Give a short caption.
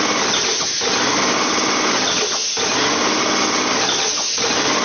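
Airless paint sprayer running and spraying.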